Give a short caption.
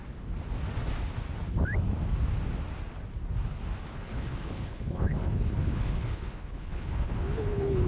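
Skis hissing and scraping over spring snow under heavy wind noise on a GoPro Hero5 Session's microphone.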